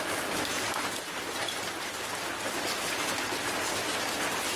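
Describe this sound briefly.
Steady rain falling on wet concrete and an old rusty metal gate, a dense hiss dotted with many close, sharp drop splashes.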